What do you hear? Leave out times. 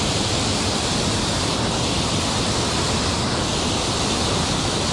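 Water pouring over a low dam spillway into the river: a steady, unbroken rush.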